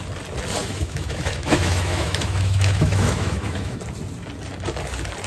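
Plastic mailer bags crinkling and rustling in irregular bursts as clothing is handled and pulled out of them.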